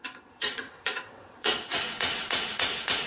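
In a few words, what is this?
hammer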